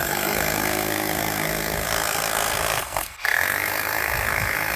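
A corded 13-amp SDS-Plus rotary hammer drill (GLORITY RH20A) is running under load as its bit hammers into wood and masonry. It cuts out briefly about three seconds in, then runs again with a higher-pitched tone.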